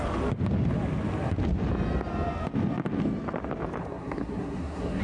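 Aerial firework shells bursting: about half a dozen sharp bangs, most of them in the first three seconds, with fainter ones after.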